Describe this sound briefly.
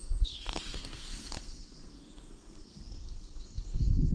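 Small birds chirping in short high calls throughout.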